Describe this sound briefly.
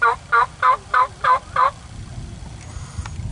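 Wild turkey calls.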